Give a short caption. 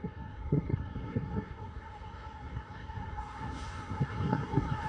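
A Union Pacific freight locomotive's air horn sounds as the train approaches a grade crossing.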